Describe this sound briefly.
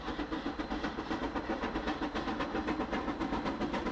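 Denver & Rio Grande No. 425, an 1895 Baldwin narrow-gauge consolidation (2-8-0) steam locomotive, working a train with a fast, even beat.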